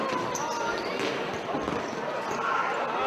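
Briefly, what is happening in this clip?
Futsal ball being kicked and bouncing on an indoor sports-hall floor: a few sharp thuds that echo in the large hall, under players' and spectators' voices.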